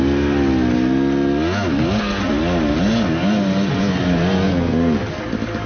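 KTM enduro dirt bike engine revving up and down over and over as the throttle is worked to get the bike up a steep rocky climb. Near the end it settles to a lower, steadier running.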